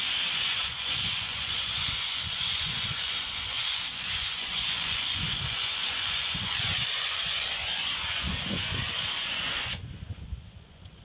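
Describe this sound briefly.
Oxy-fuel cutting torch hissing steadily as it burns through a steel anchor-chain link.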